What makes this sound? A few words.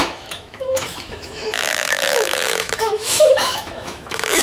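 child voice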